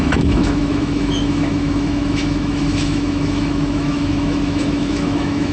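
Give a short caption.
Kawasaki/Sifang C151A metro train's sliding passenger doors closing.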